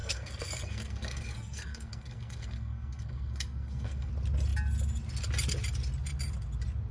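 Scuba gear being handled while a buoyancy compensator is strapped onto a scuba tank: scattered clicks and clinks of buckles, clips and hardware, over a steady low rumble.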